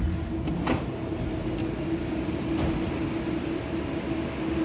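Metro train standing at the platform with its doors open, its onboard equipment giving a steady electrical hum with a clear tone. A sudden knock sounds at the start, and a few sharp clicks follow in the first three seconds.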